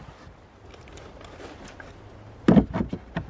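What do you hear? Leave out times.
Split firewood pieces knocked down and stacked onto the wooden shelves of a log store.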